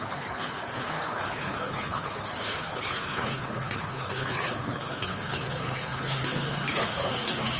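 Water with vermicelli boiling in an aluminium saucepan over a gas burner, a steady bubbling hiss. From about two and a half seconds in, a spoon clinks lightly against the pan several times as the vermicelli is stirred.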